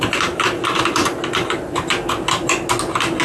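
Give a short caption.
Typing on a Ziyoulang K3 full-size mechanical keyboard with red switches.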